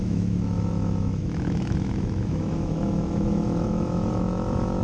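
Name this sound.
motorcycle engine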